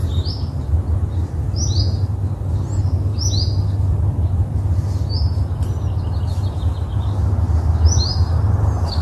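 Small birds chirping in short, quick clusters of high notes every second or two, over a steady low rumble.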